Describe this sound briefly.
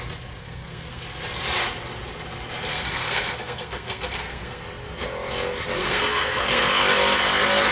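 Small electric motor spinning an aluminium flywheel on a freely rotating wooden platform.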